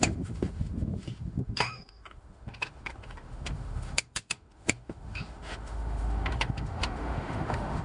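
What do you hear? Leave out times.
A hammer striking a lug wrench fitted on a wheel bolt, giving a string of irregular sharp metallic knocks and clinks, to break the wheel bolts loose. Between strikes the wrench clinks and rattles in the bolt as it is turned.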